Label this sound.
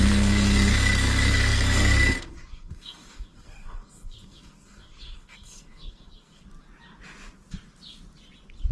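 sewing machine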